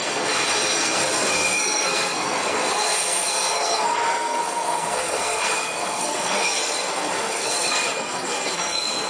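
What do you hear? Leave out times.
Toronto Line 3 Scarborough RT train (UTDC ICTS Mark I cars) passing on a tight curve, its steel wheels squealing against the rails.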